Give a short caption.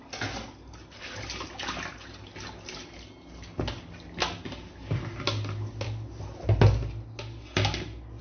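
Hands washing pechay (bok choy) leaves in water.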